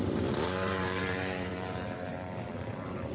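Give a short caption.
Motorcycle engines with aftermarket exhausts running and being revved in repeated short blips, each rising and falling in pitch, over a steady engine drone.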